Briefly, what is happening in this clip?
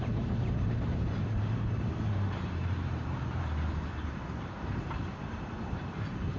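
Steam-hauled heritage passenger train's wooden carriages rolling past on the rails.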